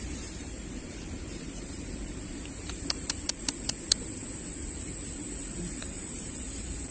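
Insects chirring steadily in a high, finely pulsing tone. About halfway through comes a quick run of about six sharp clicks.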